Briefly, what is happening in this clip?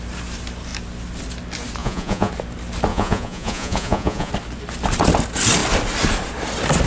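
A cardboard shipping case being opened and its contents handled.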